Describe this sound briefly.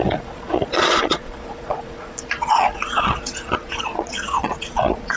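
Refrozen blended ice crunching between teeth as it is bitten and chewed, close to the microphone: irregular crunches.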